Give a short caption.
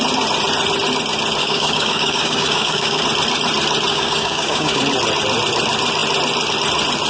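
A freshly rebuilt Volkswagen Jetta A4 2.0 four-cylinder engine idling steadily, with a rapid light ticking from the valvetrain: the hydraulic lifters are still filling with oil after the rebuild.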